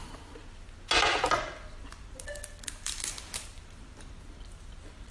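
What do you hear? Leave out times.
Close-up handling and eating of large cooked red prawns: shells crackling and tearing as they are pulled apart and peeled, with small mouth sounds.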